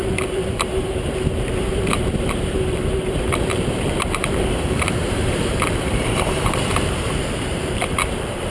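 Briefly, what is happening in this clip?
Bicycle ride on an asphalt street heard from a camera mounted on the bike: steady wind and road rumble, a steady hum, and scattered light clicks and rattles as the bike goes over bumps.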